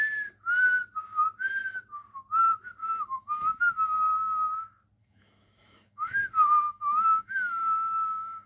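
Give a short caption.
A man whistling with pursed lips: five short phrases of quick notes with pauses between, each phrase starting on a higher note and dropping to a lower one.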